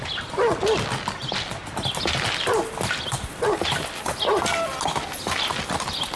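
Footsteps in snow, about one step a second, each with a short crunch and creak, and one sharp click about five seconds in.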